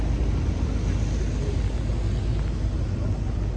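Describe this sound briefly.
Steady rain and city street noise: an even hiss with a low rumble underneath.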